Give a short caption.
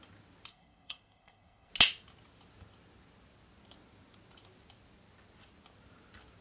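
Small screwdriver working screws into a plastic model-car part, with the plastic pieces being handled: light scraping and scattered small clicks, and three sharp, louder clicks spread far apart.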